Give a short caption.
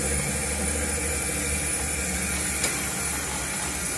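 0 gauge model steam tank locomotive running slowly over the track, a steady mechanical running sound of its motor, gears and wheels.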